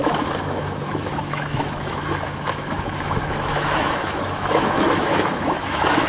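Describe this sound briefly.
Small sea waves washing and splashing against a stony shore, swelling and easing in turn.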